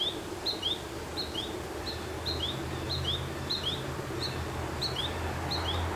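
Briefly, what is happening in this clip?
Juvenile American goldfinch begging calls: a steady, quick run of short high chirps and down-slurred notes.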